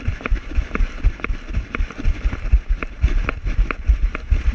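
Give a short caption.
Rapid, rhythmic thumping of a dog-mounted camera jostled by the dog's running gait.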